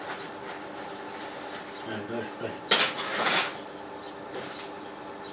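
Rummaging among cables and small belongings: a few faint knocks, then a loud clatter about two and a half seconds in that lasts under a second.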